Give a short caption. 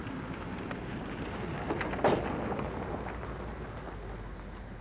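Wind buffeting a camcorder microphone: a steady rush heaviest in the low end.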